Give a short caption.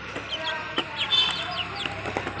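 Young Kadaknath chicken peeping.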